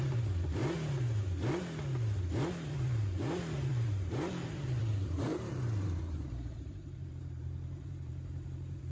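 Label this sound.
motorcycle engine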